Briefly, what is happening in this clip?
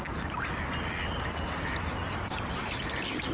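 Waterfowl calling.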